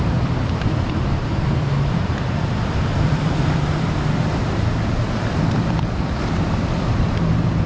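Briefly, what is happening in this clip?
Steady rushing outdoor noise, with low humming notes underneath that come and go.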